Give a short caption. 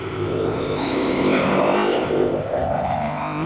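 Turbocharged 2016 Subaru BRZ's FA20 flat-four engine accelerating and shifting, its note rising and falling.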